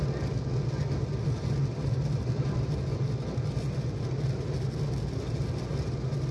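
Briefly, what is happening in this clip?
Airbus A320 jet engines heard from inside the cabin during the takeoff roll.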